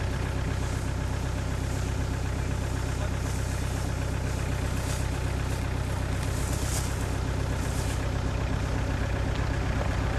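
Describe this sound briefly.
Four-wheel-drive SUV engine idling steadily, with a low, even hum.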